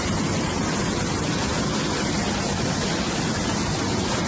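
Muddy floodwater in a swollen river rushing over rocks, a steady, unbroken rush of water.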